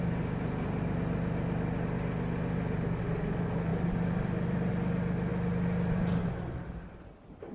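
Mahindra 1526 compact tractor's diesel engine running steadily as the tractor pulls forward out of the detached backhoe. The engine sound drops away about seven seconds in.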